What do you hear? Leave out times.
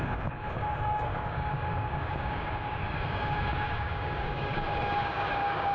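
Aircraft engines running: a steady whine over a broad roar, the whine slowly falling in pitch.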